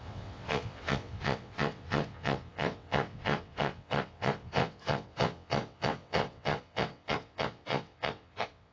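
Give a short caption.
Hammer driving finishing nails into a treated pine board.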